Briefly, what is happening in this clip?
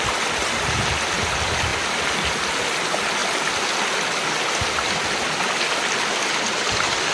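Shallow mountain creek running over rocks: a steady rush and babble of flowing water.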